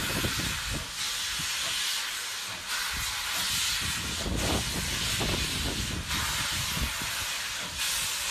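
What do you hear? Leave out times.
Steam locomotive pulling slowly away with its cylinder cocks open, steam hissing loudly.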